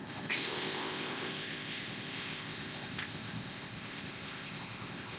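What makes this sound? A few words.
tire deflating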